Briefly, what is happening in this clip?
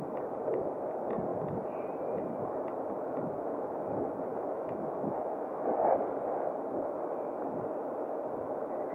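Steady rush of wind on the microphone mixed with tyre noise on tarmac from a bicycle riding at speed along a road.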